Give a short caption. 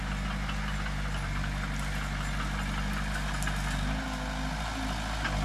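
Diesel engine of an old tracked excavator running steadily as it digs.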